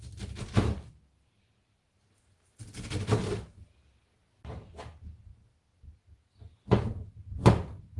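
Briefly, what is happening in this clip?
A kitchen knife chopping zucchini and king oyster mushroom on a plastic cutting board: scattered single thunks.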